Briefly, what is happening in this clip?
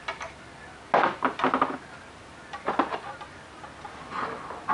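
Irregular clicks, taps and clinks of coat-hanger wire rings being bent with pliers and handled.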